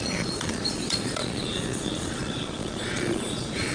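Three light clicks of cooked mussel shells being pried apart by hand, in the first half. Faint bird chirps in the background.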